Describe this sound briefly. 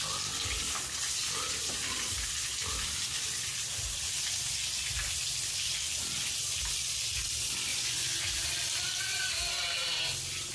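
Piglets grunting with short pitched calls scattered throughout, over a steady hiss of water spraying from a hose.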